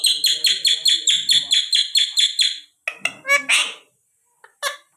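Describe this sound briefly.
Indian ringneck parakeets calling: sharp gliding whistles and squawks.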